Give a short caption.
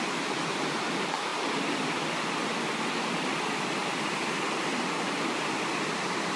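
Fukiware Falls: river water pouring over a broad rock ledge into a gorge and sheeting across the rock shelf in front, a steady, even rush of water.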